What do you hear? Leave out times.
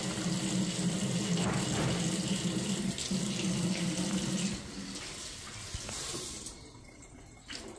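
Kitchen faucet running steadily into a stainless steel sink.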